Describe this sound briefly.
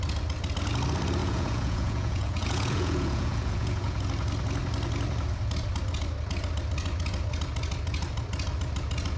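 Harley-Davidson Sportster XLH1200's Evolution V-twin engine idling through short drag pipes.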